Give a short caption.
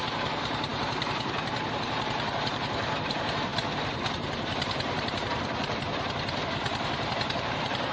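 Small boat's motor running steadily at an even speed, with no change in pitch or level.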